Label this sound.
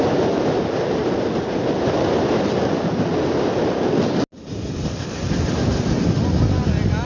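wind noise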